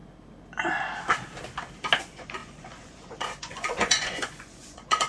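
Small metal tools and parts being handled and set down on a workbench: irregular clinks, clicks and rattles in bunches, starting about half a second in.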